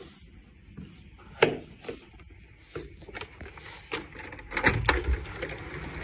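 Footsteps on a hard floor with scattered light knocks and handling noises, the sharpest knock about a second in and a short cluster around four and a half seconds in.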